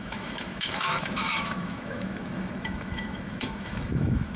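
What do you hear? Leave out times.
Scattered light metallic clinks and clicks, about half a dozen, as parts and tools are handled at a VW Golf Mk5's front brake caliper.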